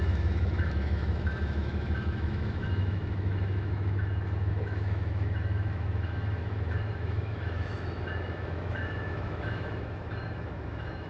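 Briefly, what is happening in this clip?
A GE ES44AC diesel-electric locomotive working hard at high throttle to move its train, with a deep, loud engine rumble.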